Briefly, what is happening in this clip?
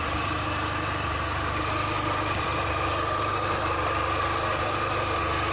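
2006 Mini Cooper S's supercharged 1.6-litre four-cylinder engine idling steadily, with a steady high whine over the rumble.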